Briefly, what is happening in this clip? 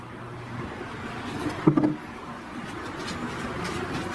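Wood being handled at a workbench: steady rubbing and scraping with a few sharp knocks.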